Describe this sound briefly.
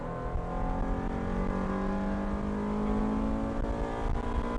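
Honda B18C GSR 1.8-litre DOHC VTEC four-cylinder in a Civic EG under full throttle, heard from inside the cabin.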